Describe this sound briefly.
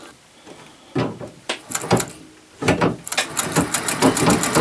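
Singer 201 sewing machine stitching through fabric. Its needle mechanism starts with slow, separate stitches and picks up to a fast, even run of ticks.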